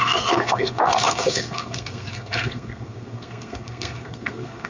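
A picture book's page being turned and the book handled, paper rustling and brushing for about the first second and a half. After that only faint room sound with a few small taps.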